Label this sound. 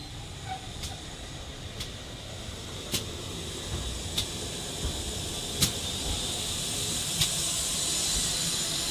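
steam locomotive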